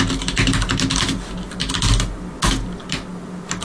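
Typing on a computer keyboard: a quick run of keystrokes, then a few scattered single key clicks in the second half.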